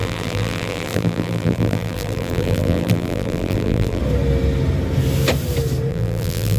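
A car driving slowly, heard from inside the cabin: a low engine and road rumble with a steady engine drone that wavers slightly in pitch. Two short sharp clicks come about three and five and a half seconds in.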